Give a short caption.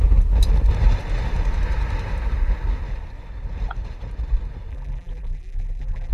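Steady rush of gale wind and sea with wind buffeting the microphone, and a few light knocks.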